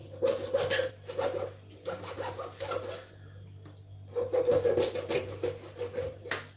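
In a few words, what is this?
knife scraping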